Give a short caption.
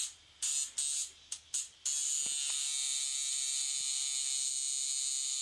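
Electric tattoo machine buzzing as it inks skin.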